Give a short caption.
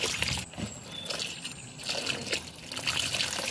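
Water running and splashing into a perforated stainless-steel colander as button mushrooms are rinsed.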